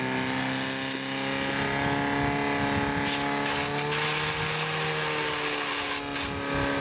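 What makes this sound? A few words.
fire pump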